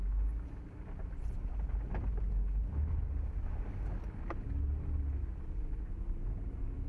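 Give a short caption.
Off-road SUV engine running under load in low gear through mud, its pitch rising and falling as the throttle is worked, heard from inside the cabin as a heavy low rumble.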